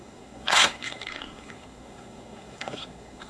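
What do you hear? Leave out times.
A bunch of celery stalks twisted and snapped by hand.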